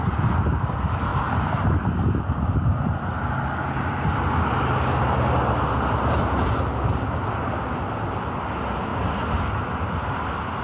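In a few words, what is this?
traffic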